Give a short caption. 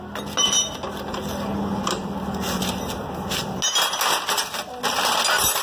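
Metal hand tools clinking, tapping and clicking irregularly against the flywheel and engine casing of a Honda 70 motorcycle while a wrench is worked on the flywheel's centre nut.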